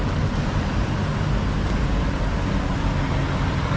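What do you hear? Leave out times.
Steady rumble of heavy road traffic close by: engines and tyres of jeepneys and cars passing on a busy city road.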